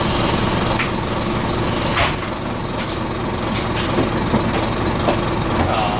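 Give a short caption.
Scania N230UD double-decker bus's five-cylinder diesel engine running steadily under way, heard from inside the upper deck with road noise. The interior fittings give short rattles and clicks several times.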